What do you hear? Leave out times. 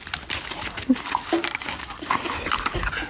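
Border Collie moving about on loose gravel: scattered faint crunches and scuffs from her paws, with a few brief dog noises.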